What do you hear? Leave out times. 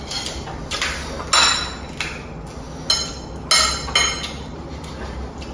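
Spoons clinking against plates and bowls: about ten separate sharp clinks.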